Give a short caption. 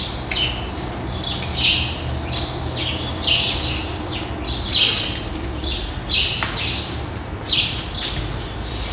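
Small birds chirping over and over in quick, short, high notes, over a steady low hum.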